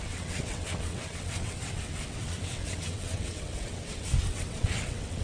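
Cloth rubbed briskly back and forth on a plastic car headlight lens with insect repellent, about four scrubbing strokes a second, polishing off the hazy oxidation. A few dull low thumps come in the second half.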